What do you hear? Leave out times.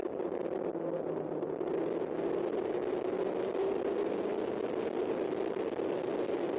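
Mazda MX-5's four-cylinder engine running hard under racing load, heard from inside the car.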